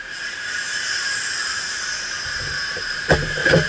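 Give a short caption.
Sharp clicks and knocks from a scoped .30-06 rifle being handled at a wooden shooting bench.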